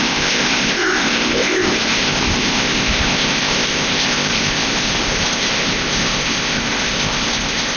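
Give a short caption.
Heavy rain pouring down steadily, a dense hiss of rain on hard surfaces.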